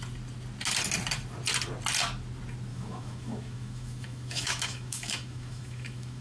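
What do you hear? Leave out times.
Cat batting at a dangling toy.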